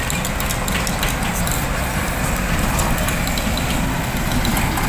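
Heavy truck engines running as a container tractor-trailer drives past, a steady low rumble.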